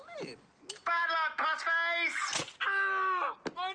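A man's raised voice, shouting and wailing without clear words, with two short sharp clicks, one about a second in and one near the end.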